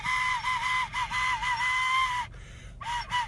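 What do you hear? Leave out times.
Plastic recorder played in three short phrases: quick repeated tongued notes at much the same pitch, each phrase ending on a held note, with the last phrase one long held note.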